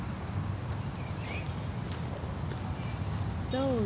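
Outdoor ambience dominated by a steady low rumble of wind on the microphone, with a short bird chirp about one and a half seconds in. A voice starts speaking at the very end.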